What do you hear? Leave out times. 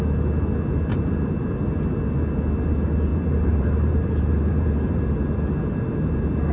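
Airliner cabin noise: a loud, steady low rumble from the engines and airflow, with a faint high whine held steady over it.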